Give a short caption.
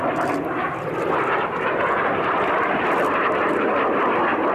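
Kawasaki T-4 jet trainers of the Blue Impulse display team flying overhead.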